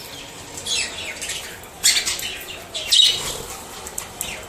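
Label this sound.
budgie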